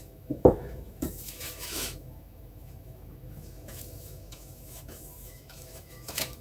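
A glass tumbler set down on the tabletop with one sharp knock about half a second in, then soft rubbing and scraping as a flat brush is loaded with acrylic paint on a paper-plate palette, with a few faint ticks of handling.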